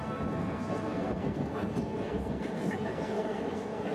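BART train running at speed, heard from inside the passenger car: a steady rumble of wheels on rail with a faint high whine.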